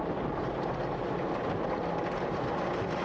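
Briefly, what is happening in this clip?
Automatic car wash spraying water and soap onto a car, heard from inside the cabin as a loud, steady rush like heavy rain on the roof and windows.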